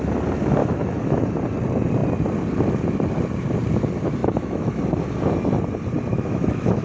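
Wind buffeting the microphone of a moving motorbike, with the bike's engine and tyre noise running underneath at a steady cruise.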